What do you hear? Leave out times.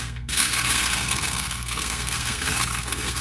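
Aluminium foil crinkling as hands press it flat over a baking sheet and crimp it around the sheet's edges: a continuous crackling rustle with a few brief breaks.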